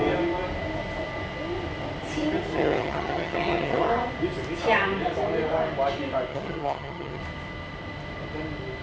Qiaotou - Inside the MRT
from Qiaotou Station to Cingpu Station, Mother and child, Sony ECM-MS907, Sony Hi-MD MZ-RH1